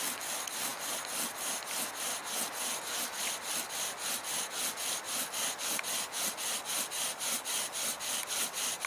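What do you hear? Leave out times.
Bow drill at work: a carved wooden spindle grinding in a wooden hearth board as the bow is drawn back and forth, an even rasping in fast regular strokes, with two sharp clicks along the way. The friction is meant to heat the wood to an ember.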